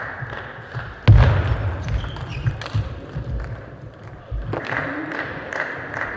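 Table tennis play: light clicks of the ball, and about a second in one loud, sudden thump with a low boom dying away over half a second.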